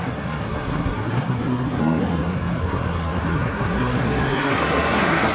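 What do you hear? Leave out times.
Road traffic: running vehicle engines.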